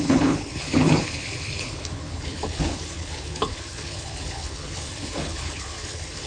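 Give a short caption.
Food sizzling as it fries in a pan while being stirred, with a utensil knocking against the pan several times at irregular moments.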